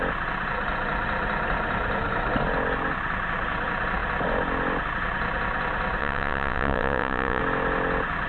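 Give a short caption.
Radio-controlled scale truck's sound module playing a diesel engine idling.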